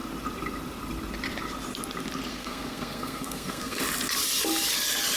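Marinated chicken pieces tipped from a plastic bowl into an aluminium pressure cooker about four seconds in, landing with a few soft knocks and then a steady sizzling hiss. Before that it is fairly quiet, with only a faint steady hum and a few small clicks.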